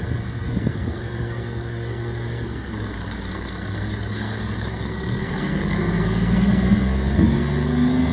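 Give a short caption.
Rear-loading garbage truck's diesel engine held at raised revs to run the packer.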